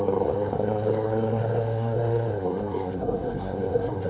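Honda CB500X motorcycle's parallel-twin engine running steadily while riding; its note shifts slightly lower about two and a half seconds in.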